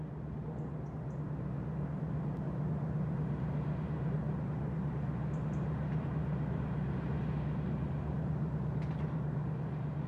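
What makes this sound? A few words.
ship engine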